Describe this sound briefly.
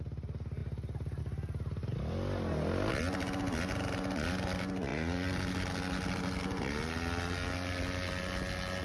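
Yamaha YFZ450R race quad's single-cylinder four-stroke engine revving hard in a burnout, the rear tyre spinning. It is blipped up and down several times.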